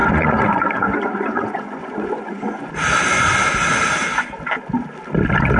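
Scuba diver breathing through a regulator underwater. It opens with exhaled bubbles gurgling, then a short hissing inhalation about three seconds in, then another stream of exhaled bubbles from about five and a half seconds in.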